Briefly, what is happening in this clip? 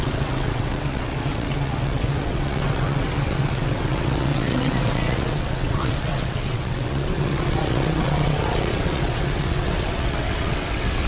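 Steady urban traffic noise from motorbikes and cars, a continuous low rumble.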